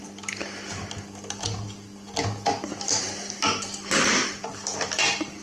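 Irregular clicks, taps and scrapes of plastic and metal as a connector is worked with a screwdriver and a PDP-11/05 power-supply regulator module is pried and lifted from its metal case, with one louder scrape about four seconds in, over a faint steady hum.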